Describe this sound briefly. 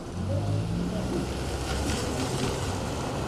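Outdoor ambience of indistinct voices over a car engine idling.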